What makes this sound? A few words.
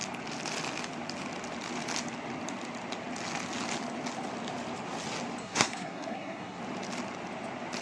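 plastic packaging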